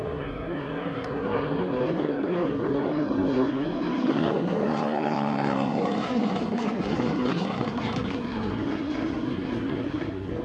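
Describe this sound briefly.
Radial-engined warbirds, a twin Pratt & Whitney Wasp Junior Beechcraft AT-11 and a T-6 Harvard, flying past in formation.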